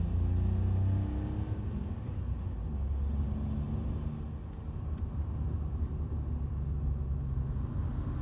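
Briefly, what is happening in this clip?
Car driving on a road: a low engine drone under tyre rumble.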